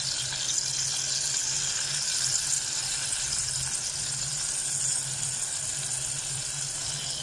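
Longganisa sausages sizzling steadily in a saucepan, frying in the fat rendered from the sausages themselves with no oil added. A low steady hum runs underneath.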